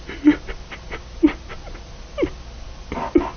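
A man crying: short whimpering sobs, about one a second, each bending down in pitch.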